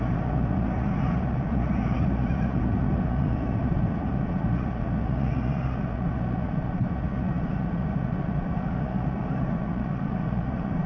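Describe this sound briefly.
Steady low rumble of outdoor background noise picked up by the nest-cam microphone.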